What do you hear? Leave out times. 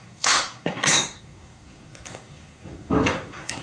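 Kitchen knife knocking against a coconut half as the flesh is cut and pried out of the shell: scattered sharp knocks.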